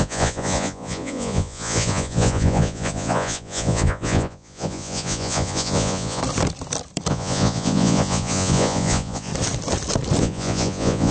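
Packaging crinkling and rustling, with many sharp clicks and knocks, as a Nerf blaster's adjustable stock is taken out of its box.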